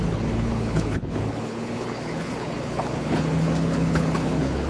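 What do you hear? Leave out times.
A 2014 Jeep Wrangler Unlimited Rubicon's 3.6-litre V6 engine running under load as it crawls up a rock ledge, its revs rising and falling in steps.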